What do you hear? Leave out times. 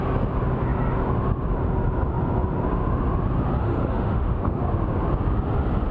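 Onboard sound of a Multiplex EasyStar RC plane in flight: the electric pusher motor's whine rising and falling in pitch under heavy wind rush.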